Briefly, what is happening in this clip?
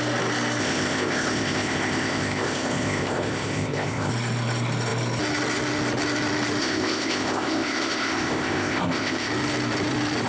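Vertical metal-cutting band saw running and cutting a slit in 3/16-inch steel plate: a steady motor hum with the hiss of the blade in the metal.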